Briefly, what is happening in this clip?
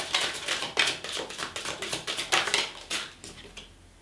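A deck of tarot cards being shuffled by hand.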